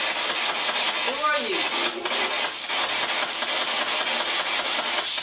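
Spirit box sweeping through radio stations. It gives out loud continuous static chopped into rapid pulses, with a brief snatch of a voice about a second in.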